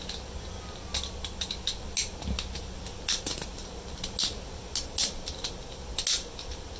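Lego Technic plastic parts clicking as they are pressed together and handled: about a dozen short, sharp clicks at irregular intervals, the loudest a little before the end.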